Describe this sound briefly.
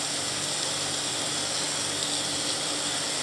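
Steady low machine hum with an even hiss.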